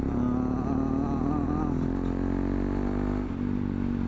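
Bajaj Pulsar NS200's single-cylinder engine pulling under throttle while riding, its pitch rising steadily and then dropping suddenly about three and a half seconds in as the revs fall. A horn beeps once near the end.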